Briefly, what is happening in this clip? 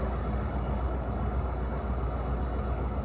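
Siemens Charger SC-44 diesel locomotive idling at a standstill, with a steady low engine drone.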